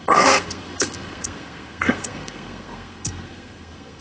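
A few slow, separate keystrokes on a computer keyboard, sharp single clicks spaced about a second apart. A short, louder rush of noise comes near the start.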